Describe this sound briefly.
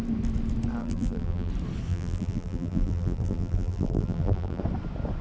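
Wind buffeting the microphone of a camera on a parasail tow bar in flight: a dense, steady rumble.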